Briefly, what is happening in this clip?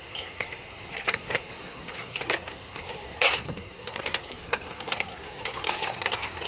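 Metal clinks and knocks as a Kubota V3300 diesel cylinder head is set down onto the engine block and its parts are handled: a scattered run of light clicks with a few louder clanks.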